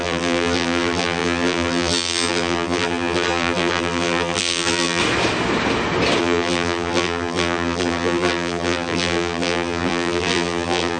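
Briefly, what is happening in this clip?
Stainless-steel passenger cars of VIA Rail's Canadian rolling slowly through a siding, wheels clicking over the rail joints in a steady clickety-clack, with a few short high-pitched squeals from the wheels.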